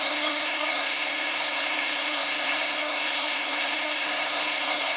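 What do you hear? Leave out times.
TipTop 1325 CNC router spindle running at a constant speed while its bit carves MDF board: a steady high whine over a constant lower hum, with no change in pitch or level.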